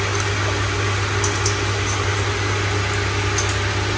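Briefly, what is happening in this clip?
A steady low machine hum runs throughout.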